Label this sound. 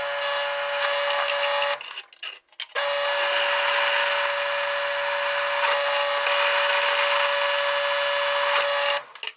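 drill press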